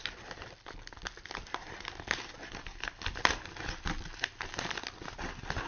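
Yellow padded paper mailer being torn open by hand: dense crinkling and crackling of the paper, with many small sharp snaps throughout.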